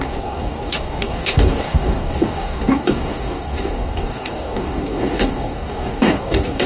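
Irregular small metallic clicks and taps as the steel bobbin carrier and rotating hook of a 1956 Singer 201K sewing machine are worked back into place by hand, with a sharper knock about one and a half seconds in.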